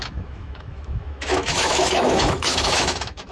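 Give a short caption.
Steel tie-down chain clinking and rattling against itself and the wooden trailer deck as it is pulled and wrapped around the truck's tow shackle, in irregular bursts.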